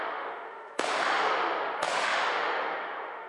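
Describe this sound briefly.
Arsenal SLR-104FR, a semi-automatic 5.45x39mm AK-74-pattern rifle, firing about sixteen single shots at an uneven pace, each trailing off in a long echo. Several of the shots carry a metallic ringing clang.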